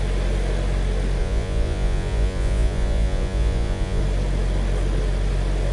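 Steady low hum with evenly spaced overtones and a faint hiss over it, unchanging throughout.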